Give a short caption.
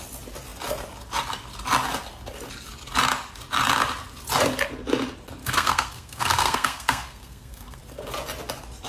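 Soft shaved ice being bitten and chewed close to the microphone.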